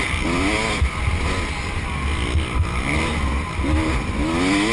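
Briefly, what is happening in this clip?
Off-road motorcycle engine ridden hard, its revs rising and falling again and again as it works through the gears. Heavy wind buffeting and bumps thud on the microphone underneath.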